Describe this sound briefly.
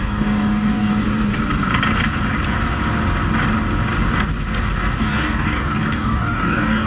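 Hatchback race car's engine heard from inside the cabin, running hard at high revs with its note slowly rising through the gears, over road and wind noise.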